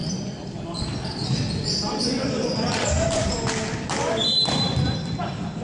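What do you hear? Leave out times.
Basketball game on a hardwood court: the ball bouncing, with repeated short thuds and knocks echoing in a large indoor hall.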